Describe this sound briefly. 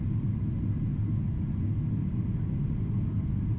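Jet airliner cabin noise in flight: a loud, steady low rumble of the engines and rushing air, heard from a window seat inside the cabin, with a faint steady hum above it.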